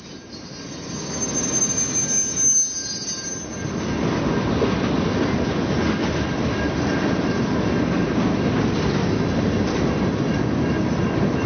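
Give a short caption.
Freight cars of a mixed freight train rolling steadily past with a continuous rumble and clatter of wheels on rail.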